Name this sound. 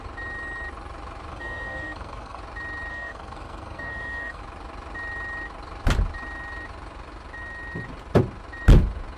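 reversing alarm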